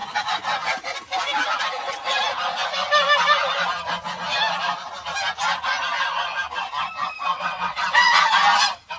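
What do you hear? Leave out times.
Waterfowl calling.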